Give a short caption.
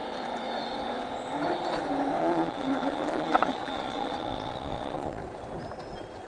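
Electric scooter being ridden.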